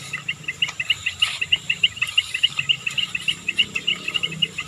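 A rapid, even series of short high chirps from a small animal, about seven a second, stopping about four seconds in.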